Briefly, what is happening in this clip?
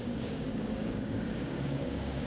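Motocross dirt bikes running and revving as they ride and jump the track inside an enclosed hall, the engine notes rising and falling continuously.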